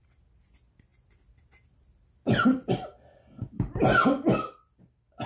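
A man coughing: two hard coughs, the first about two seconds in and a longer, louder one about a second later, with a short catch near the end.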